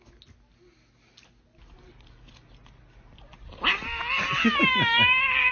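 A cat yowling: one long, wavering call that starts about three and a half seconds in and lasts about two seconds, after a few faint clicks and knocks.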